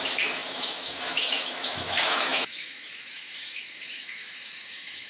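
Steady rush of running water, as from a tap, that cuts off suddenly about two and a half seconds in, leaving only a faint hiss.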